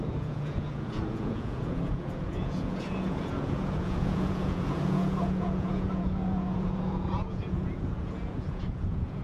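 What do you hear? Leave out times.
Surf and wind buffeting the microphone.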